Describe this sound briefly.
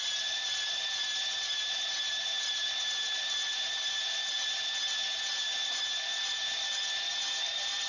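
Drill driving a cylinder hone in an engine block's cylinder sleeve, honing the bore.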